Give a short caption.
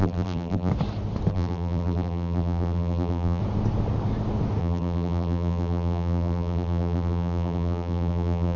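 Open-air ambience dominated by a steady low hum and wind noise on the microphone.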